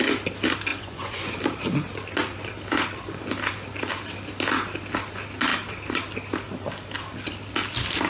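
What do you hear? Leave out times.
Close-up mouth sounds of a man eating rice and fried pork by hand: irregular wet chewing smacks and small crunches.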